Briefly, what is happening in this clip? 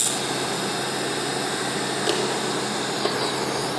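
TIG welder arc buzzing steadily with a low hum while a stainless-steel downpipe is welded in a jig, with a few sharp clicks.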